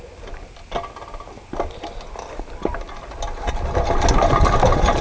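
Mountain bike rolling down a rocky dirt single track: tyres crunching over stones and the bike rattling with rapid clicks, getting louder over the last second and a half.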